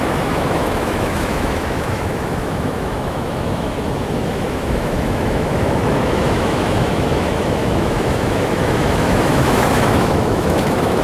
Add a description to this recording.
Soundscape of my visit to the island Texel made for World Listening Day, July 18th 2020, As many people I spend this summer holiday within the borders of my own country, rediscovering the Dutch landscape.